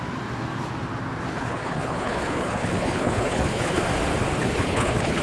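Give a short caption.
A Honda CR-V SUV driving up.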